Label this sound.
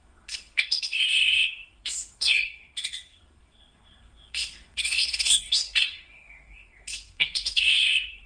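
thrush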